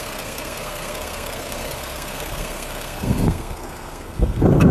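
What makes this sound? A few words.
car engine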